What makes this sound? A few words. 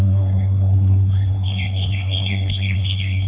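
songbird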